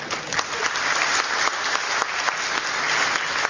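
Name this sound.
applause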